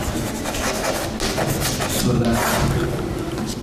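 Chalk scratching on a blackboard as a word is written and underlined, with a couple of sharp taps of the chalk.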